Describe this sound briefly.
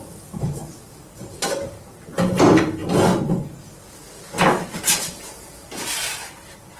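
Irregular clunks, knocks and rubbing as a sanding belt is fitted by hand to a Model 4.2 knifemaking belt grinder that is switched off: the metal side cover is opened and the abrasive belt is worked over the wheels and set for tracking.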